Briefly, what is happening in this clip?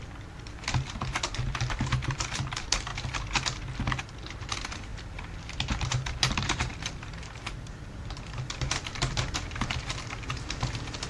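Computer keyboard typing: rapid, irregular key clicks that go on without a break while code is being written.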